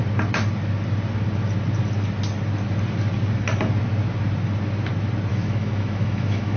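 A few sharp, small metal clicks and taps, the loudest about half a second in, as spring bars are worked out of a steel expansion watchband with a spring bar tool and the band pieces are set down on a table. A steady low hum runs underneath.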